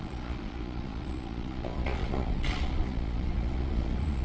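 Heavy truck's diesel engine running, a steady low rumble, with a few short sharp knocks over it in the second half.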